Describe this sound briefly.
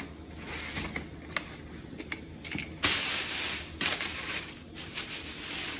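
Cardboard packaging being handled and pulled apart as a wrapped tabletop is unpacked: irregular scraping, rustling and crackling in several bursts.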